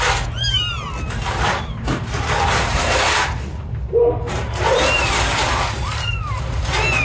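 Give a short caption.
Kittens mewing: many short, high-pitched calls that rise and fall, coming thick and fast, mixed with short bursts of noise.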